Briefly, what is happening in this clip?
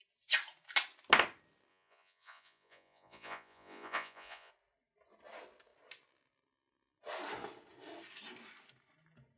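Masking tape being torn and pressed onto the brushless motors, with scattered rustles, clicks and knocks from handling the small quadcopter frame.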